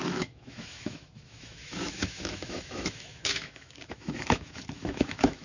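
Safety box cutter slicing through packing tape on a cardboard box, the tape crackling and tearing as it is cut. Over the last two seconds the box is handled, with a run of sharp taps and knocks on the cardboard.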